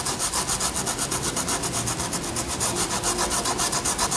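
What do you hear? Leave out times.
Small paintbrush rubbing fabric paint into cloth.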